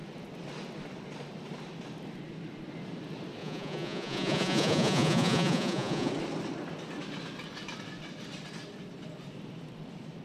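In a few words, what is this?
train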